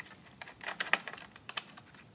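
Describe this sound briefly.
Small Phillips screwdriver working the screws out of a laptop's top case: scattered light clicks and scrapes of the metal tip on the screw heads and the metal shield, some in quick little clusters.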